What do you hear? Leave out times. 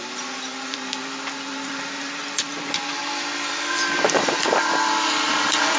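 A hoe digging into stony soil, with sharp knocks and scrapes of the blade as it works loose a hazel sucker's roots.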